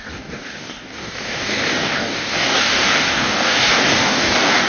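Large plastic tarp dragged across dry dirt, a rustling, scraping hiss that grows louder about one and a half seconds in and then holds steady.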